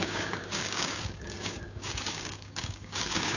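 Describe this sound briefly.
Plastic bread bag crinkling and rustling in uneven bursts as a hand opens it and reaches in for a slice of bread.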